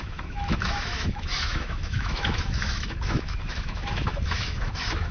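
Wind rumbling on the microphone aboard a small wooden boat at sea, with scattered light knocks and clicks throughout.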